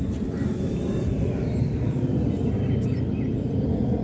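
Outdoor background noise: a steady low rumble, with a few faint bird chirps about halfway through.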